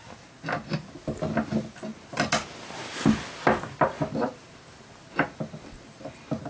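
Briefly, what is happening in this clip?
Irregular clicks and knocks of a segmented statue tentacle (Doctor Octopus arm) being handled and fitted onto the statue's base.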